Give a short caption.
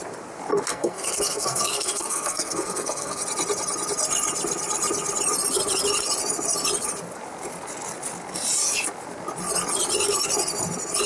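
Abrasive stone of a Kosim guided sharpening system rubbed along the edge of an M390 steel chef knife, a gritty hiss in long strokes with short pauses.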